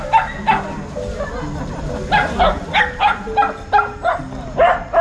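Shetland sheepdogs barking: sharp, high barks in quick runs, about three a second. The barking pauses for about a second and a half near the start, then picks up again.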